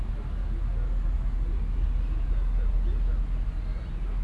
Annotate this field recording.
an gebüschen, nahe stadtgarten biergarten, hinter konzertsaal -, stereofeldaufnahmen im juni 08 - nachmittags, project: klang raum garten/ sound in public spaces - in & outdoor nearfield recordings